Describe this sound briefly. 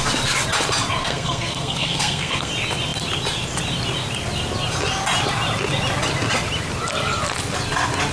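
Chickens clucking now and then in the background, while close by a person bites into and chews a crusty baguette sandwich, with scattered short crunching clicks.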